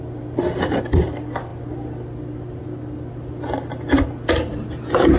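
Cardboard box scratching and scraping as a cat moves and paws inside it, in a few short scrabbling bursts, the loudest near the end.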